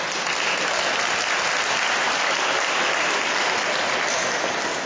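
Audience applauding, steady clapping that thins out near the end.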